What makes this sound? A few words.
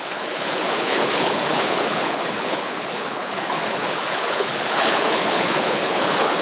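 ocean waves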